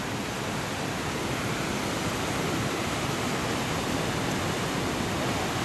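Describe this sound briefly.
Steady rush of a broad, low river waterfall and the white-water rapids below it.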